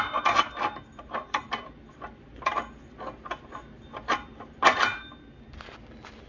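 A torque converter driver clutch being slid and worked by hand onto an engine crankshaft: a string of irregular metallic clinks and knocks with a slight ring. The loudest comes about four and a half seconds in.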